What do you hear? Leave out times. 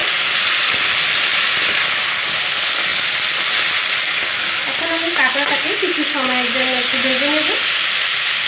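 Crab pieces frying in hot mustard oil with onions in an aluminium kadai, a steady loud sizzle, stirred with a metal spatula that gives an occasional click against the pan.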